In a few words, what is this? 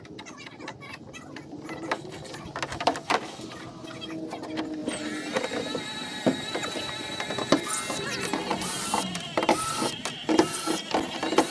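cordless drill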